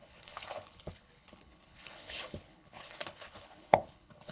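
Hands kneading and squeezing ground venison in a plastic bowl: irregular wet squelches and sticky pulling sounds, the meat so tacky it clings to the hands. A sharp knock about four seconds in is the loudest sound.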